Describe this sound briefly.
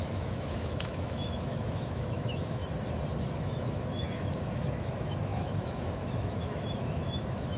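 An insect chirping in short, regular, repeated pulses.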